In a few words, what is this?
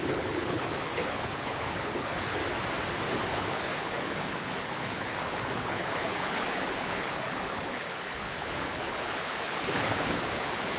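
water wheel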